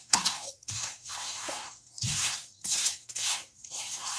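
Hands squishing and swishing a wet mix of beaten eggs with sesame and anise seeds around a glazed clay bowl, in a series of irregular short strokes.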